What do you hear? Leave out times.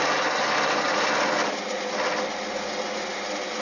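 Wood lathe spinning a wooden workpiece while a handheld gouge cuts into it: a steady whirr with a scraping hiss of shavings being cut.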